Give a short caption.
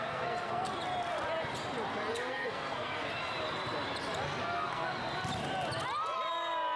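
Volleyball rally in a large, echoing hall: sharp slaps of the ball being hit and bounced, short squeaks of sneakers on the wooden court, and a steady din of many players' and spectators' voices.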